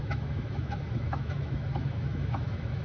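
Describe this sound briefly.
Kitchen prep sounds over a steady low hum. A knife taps now and then on a plastic cutting board while dicing ham.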